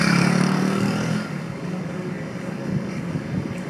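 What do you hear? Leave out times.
City street traffic.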